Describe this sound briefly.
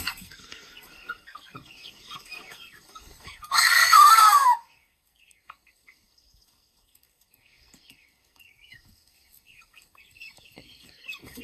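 Two-month-old cockerels, an Ameraucana and a Black Copper Marans, giving their first crows.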